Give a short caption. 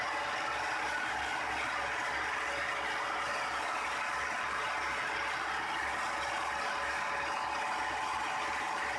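Old Belarus tractor diesel engine running steadily under load, driving a flour mill through belts and pulleys. A loud, continuous mechanical clatter of engine, belts and mill, with a fast, even low pulsing from the engine.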